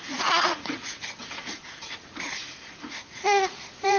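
A young infant making voice sounds: a short wavering coo about half a second in, then two short high-pitched coos near the end, with small breathy noises between.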